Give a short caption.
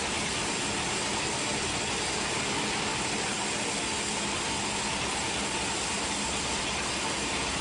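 Band sawmill running steadily, its band blade sawing through a teak log, with the mill's motor under the cutting noise.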